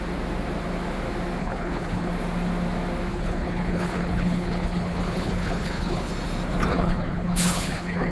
Fu Hsing Kang MRT station - Waiting